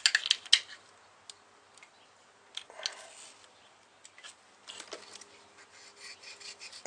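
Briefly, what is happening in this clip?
Hand tools and engine parts clinking and clicking as ignition coil packs and their connectors are pulled off the valve cover of a VW 1.8T four-cylinder: irregular sharp metallic clicks with a few short rattles.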